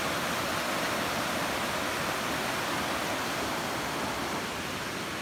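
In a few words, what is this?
river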